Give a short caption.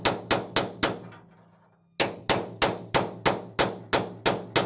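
Angle grinder running.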